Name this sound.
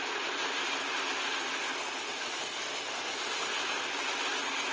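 train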